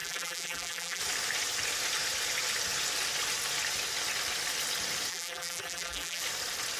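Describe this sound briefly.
Battered paneer sandwich pakoras deep-frying in hot sunflower oil in an iron kadhai.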